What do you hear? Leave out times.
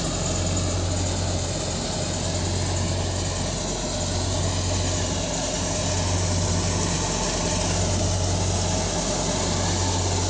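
Mahindra Arjun Novo 605 DI-i tractor engine running steadily under load, driving a threshing machine that is being fed with crop stalks.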